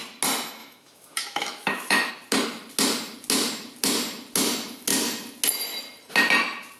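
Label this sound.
hammer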